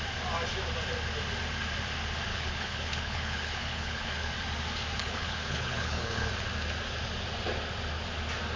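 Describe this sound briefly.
River cruise ship engines running at idle: a steady low hum under an even machinery noise, with scattered voices.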